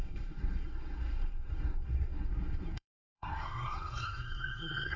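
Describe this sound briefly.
Steady low traffic and engine rumble with a constant hum, heard from a moving vehicle in city traffic.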